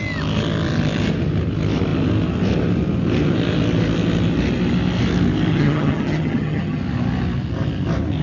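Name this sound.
ATV engine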